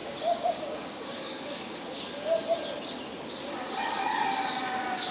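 Pigeons cooing: two short double coos, then a longer drawn-out coo near the end, with small birds chirping high above them throughout.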